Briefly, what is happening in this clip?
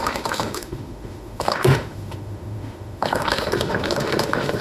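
Water spurting from a water dispenser's push tap into its plastic drip tray as a cat presses the tap lever.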